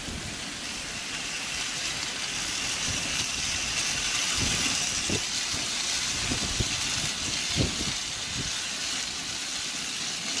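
Seasoned potatoes sizzling steadily on the hot cast-iron plate of a preheated gas grill, with a few soft knocks about halfway through as they are moved around.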